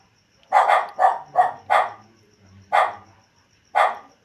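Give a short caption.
A dog barking over and over.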